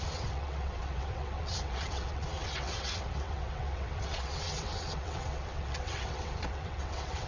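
Paper pages and inserts of a handmade journal rustling softly as they are turned and handled, with a few light paper ticks over a steady low hum.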